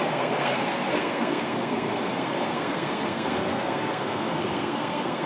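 London Underground 1973 Stock Piccadilly line train pulling into the platform: a steady rumble of wheels on rail, with a few clicks of wheels over rail joints near the start.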